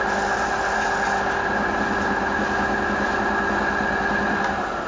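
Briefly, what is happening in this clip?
Benchtop band saw running and cutting a small block of wood into thin strips.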